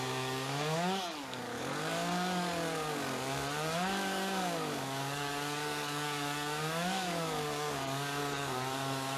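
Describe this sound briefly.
Chainsaw cutting into a tamarind log.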